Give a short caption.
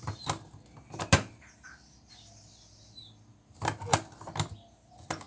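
Sharp plastic clicks and knocks from a hand on the handle of a closed electric sandwich maker that is heating a sheet of EVA foam: a few scattered ones.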